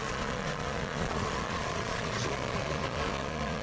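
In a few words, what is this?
UTV engine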